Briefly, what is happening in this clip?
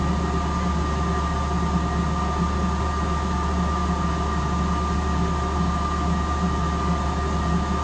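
Mabru SC7DC 12-volt 7,000 BTU marine air conditioner running, its blower pushing close to 200 CFM out of the discharge: a steady hum with a thin steady whine over a rush of air.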